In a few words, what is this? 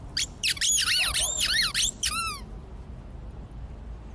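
squeaky toy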